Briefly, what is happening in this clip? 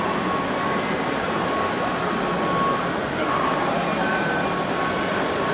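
Steady din of a crowded hall with people talking, and a thin high tone that sounds on and off throughout.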